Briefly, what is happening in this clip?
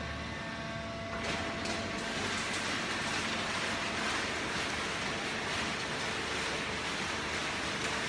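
Horizontal hydraulic baling press running: a steady, loud mechanical noise of its motor and hydraulic power unit.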